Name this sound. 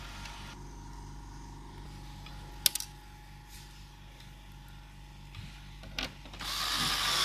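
cordless screwdriver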